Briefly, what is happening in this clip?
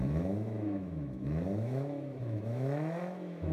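A 2018 Toyota Avanza's four-cylinder engine running through an aftermarket catback exhaust with dual exits.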